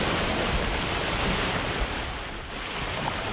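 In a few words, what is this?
hull wash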